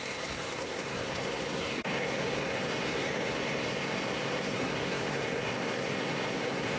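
1998 Honda Civic's four-cylinder engine idling just after being started, following a spark plug thread repair. The note steadies about one and a half seconds in and fades away near the end.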